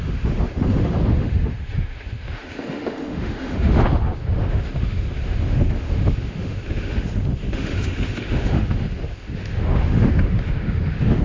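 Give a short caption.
Wind buffeting a handlebar-mounted GoPro Hero7 Black's microphone as a mountain bike rolls fast down a dirt and gravel trail, mixed with tyre rumble and many short rattles and knocks from the bike over bumps.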